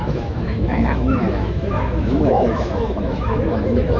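A dog barking amid crowd chatter.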